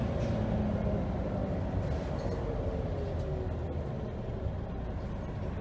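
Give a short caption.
Scania N94UD double-decker bus's 9-litre diesel engine heard from the upper deck, working hard under load through the ZF Ecomat automatic gearbox.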